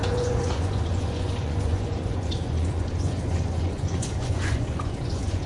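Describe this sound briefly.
Water trickling and dripping, with scattered small drips and clicks, over a steady low rumble.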